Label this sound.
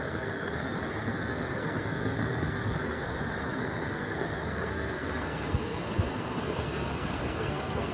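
stream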